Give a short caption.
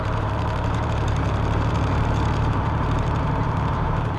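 Vehicle engine and road noise heard inside the cab while driving at night: a steady low drone with a constant rushing hiss.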